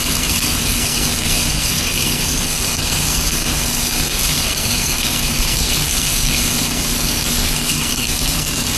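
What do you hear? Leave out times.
Tri-tip beef roast searing in a very hot roasting pan on the stovetop: a steady sizzle and crackle of the meat in hot fat.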